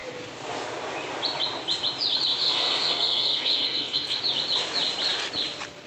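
A bird chirping in a rapid run of high, quick notes, about five a second, for about four seconds. A sharp click comes near the end.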